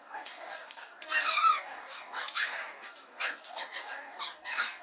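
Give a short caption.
A litter of three-week-old White Swiss Shepherd puppies whining and crying, many short high-pitched calls overlapping one another: hungry puppies impatient for their mother to return and feed them.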